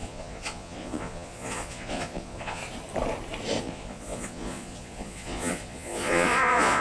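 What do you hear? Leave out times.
Newborn Australian Shepherd puppies squeaking.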